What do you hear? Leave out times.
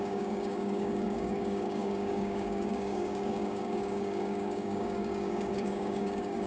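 Small metal lathe running steadily at slow speed, about 320 rpm, a steady hum of its motor and drive, while a quarter-inch reamer is fed from the tailstock into the spinning off-centre eccentric.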